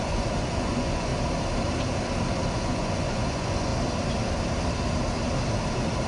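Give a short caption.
Steady flight-deck noise of a Boeing 737-800 in flight.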